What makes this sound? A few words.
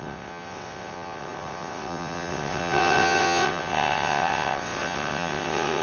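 truck horn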